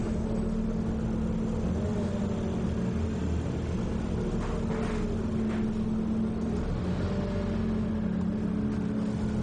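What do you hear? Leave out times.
Scania OmniCity single-deck bus's engine and drivetrain heard from on board as the bus drives along: a steady low drone with a higher hum that rises and falls a little.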